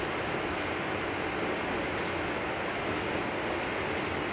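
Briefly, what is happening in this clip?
MTR M-Train metro car running through a tunnel, heard from inside: a steady rumble of wheels on rail.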